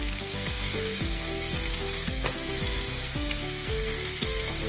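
Diced onions sizzling steadily as they fry in a nonstick pan, with a silicone spatula stirring and pushing them around.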